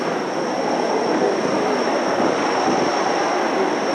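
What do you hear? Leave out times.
A street tram running close by.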